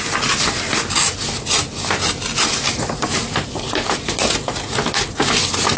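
Sheet of thick printed collage paper being torn by hand and handled, a run of short, irregular crackling rips and crinkles.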